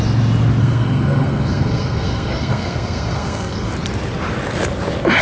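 A man's short, loud breath out, like a sigh, near the end, as he comes down out of cobra pose (bhujangasana) after holding it on an in-breath. Faint outdoor background before it.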